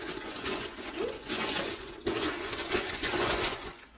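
Paper wrapping crinkling and rustling as it is pulled off an item being unwrapped by hand, dying down briefly near the end.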